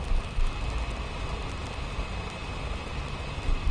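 Steady hissing background noise with a faint constant high whine and an uneven low rumble underneath.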